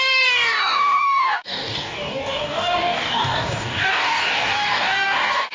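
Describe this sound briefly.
Live sound of an indoor volleyball rally in a gym.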